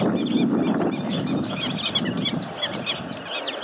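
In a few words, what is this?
birds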